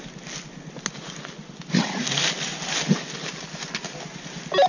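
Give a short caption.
Rustling through leafy undergrowth and dry leaf litter, with footsteps, as a leashed tracking dog works a wounded deer's trail and its handler follows.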